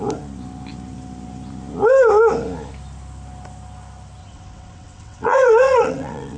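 A dog barking at a delivery truck: two drawn-out, wavering barks, each rising and falling in pitch twice, about two seconds in and again about three and a half seconds later.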